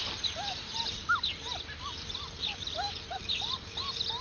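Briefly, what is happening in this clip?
Four-week-old Alaskan Malamute puppies whimpering and yipping: a run of short, high, rise-and-fall cries.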